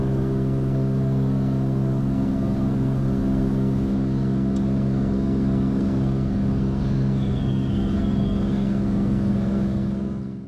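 Beechcraft Bonanza's six-cylinder piston engine and propeller running steadily at full takeoff power during the takeoff roll. The sound fades out near the end.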